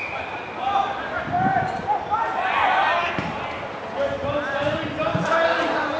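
A short, steady umpire's whistle blast at the very start, then players and spectators shouting and calling over the play, with a few dull thumps.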